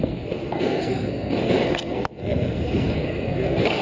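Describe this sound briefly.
Steady murmur of spectators talking in a squash hall.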